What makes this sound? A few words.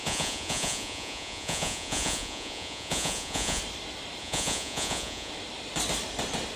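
freight train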